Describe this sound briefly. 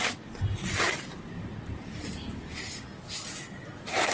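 Crunching and crinkling as a hand squeezes and crumbles kerosene-damp naphthalene powder in a plastic bag.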